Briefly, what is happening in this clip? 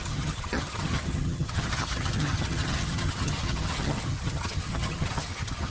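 Mountain bike riding noise: tyres rolling over a leaf-strewn dirt trail with the bike rattling over the ground and a low rumble of wind on the camera microphone.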